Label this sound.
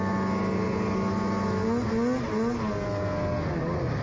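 snowmobile engine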